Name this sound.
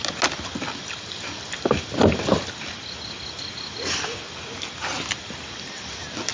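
dishes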